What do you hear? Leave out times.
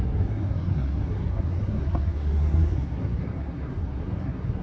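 City road traffic at a crossing.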